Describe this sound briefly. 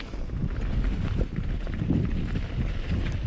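Wind buffeting the action camera's microphone as a mountain bike is ridden at speed down a rocky gravel trail, mixed with the rolling noise of the tyres on the dirt.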